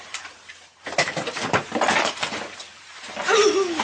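Nylon camera backpack being handled: rustling, scraping and light knocks as a laptop is pulled out of its main compartment, with a short pitched sound that falls in pitch about three seconds in.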